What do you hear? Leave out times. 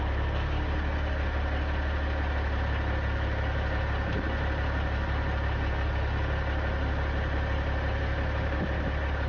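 Caterpillar C15 inline-six diesel of a Peterbilt 379 running steadily at low revs while the truck backs slowly with small steering corrections.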